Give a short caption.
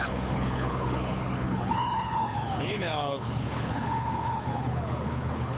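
Traffic passing through an intersection, with passing drivers honking their car horns in support of the roadside rally: several held honks.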